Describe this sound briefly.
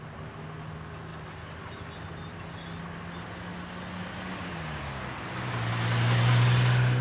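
Road traffic.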